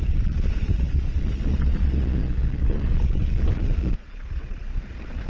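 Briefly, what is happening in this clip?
Wind buffeting the microphone of a camera mounted on a moving mountain bike, mixed with the tyres rolling over a dirt trail and occasional clicks and rattles from the bike.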